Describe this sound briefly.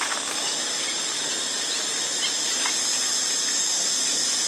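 Steady outdoor insect chorus, a constant high-pitched hiss, with a few faint clicks now and then.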